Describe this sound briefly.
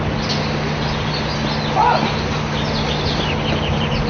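Small birds chirping in a loose series of short, high notes, over a steady low hum.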